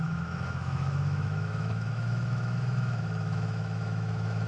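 2002 Dodge Ram 2500's 5.9-litre 24-valve Cummins turbodiesel pulling up a hill under load, heard from inside the cab as a steady low drone. Its note drops a little about two seconds in as the automatic transmission upshifts smoothly.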